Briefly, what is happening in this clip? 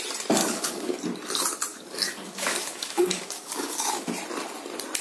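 Several people biting and chewing potato chips fast, with a constant run of irregular crisp crunches.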